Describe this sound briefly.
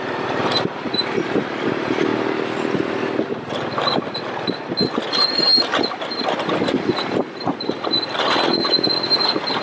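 ATV ride over a rough dirt road: the quad's engine runs under a constant irregular clatter of knocks and rattles as the vehicle jolts over the bumps.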